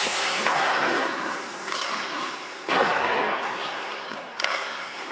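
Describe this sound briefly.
Ice-hockey goalie skates scraping and carving the ice in repeated hard pushes and slides, with sharp thuds of pucks and gear striking.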